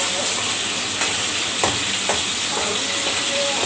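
Ginger-garlic paste sizzling in hot oil in an aluminium karahi, stirred with a metal slotted spoon that clicks twice against the pan about two seconds in.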